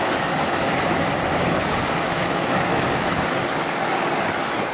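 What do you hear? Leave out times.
Tracked rice combine harvester running steadily as it cuts standing rice, its engine and threshing mechanism making a constant mechanical noise.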